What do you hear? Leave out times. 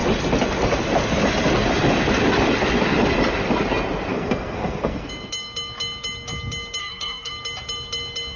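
Steam-hauled heavyweight passenger coaches rolling past close by, with the clickety-clack of their wheels over the rail joints.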